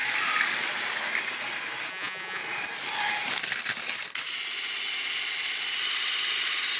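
Motorized Lego train running, a steady mechanical whirr and rattle that gets louder about halfway through and cuts off suddenly at the end.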